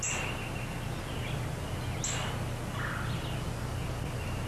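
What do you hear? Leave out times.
Woodland birds calling.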